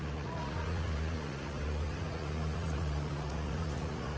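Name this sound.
engine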